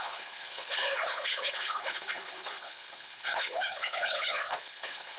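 Sliced onions sizzling and crackling in hot oil and ghee, stirred with a wooden spoon. A faint, wavering voice-like sound runs underneath.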